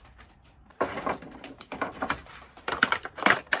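Thin plastic bottles and cut bottle pieces being handled on a workbench, giving irregular crinkling and crackling that starts abruptly about a second in.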